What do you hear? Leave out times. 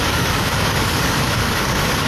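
Pykara Falls' cascade, water rushing steadily over a broad series of low rock ledges: an even, unbroken rush of white water.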